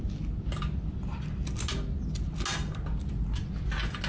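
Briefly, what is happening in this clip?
Barnacles being scraped and prised off a sea turtle's shell by hand: irregular clicks, scrapes and crunches, with a few sharper cracks as pieces break away.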